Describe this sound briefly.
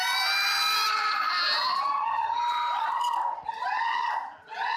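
Loud human shouting.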